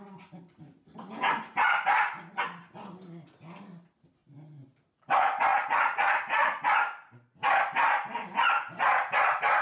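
Corgi growling and yapping at a moving elliptical trainer, then breaking into two runs of rapid, loud, sharp barks, about four a second, in the second half.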